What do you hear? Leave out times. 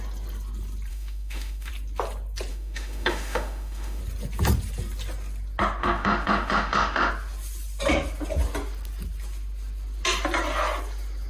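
A wooden spoon stirring pasta in sauce in a frying pan.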